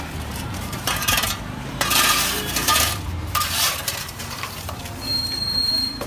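Metal shovels scraping and clinking against concrete and gritty debris, in irregular strokes with the loudest about one and a half and two and a half seconds in.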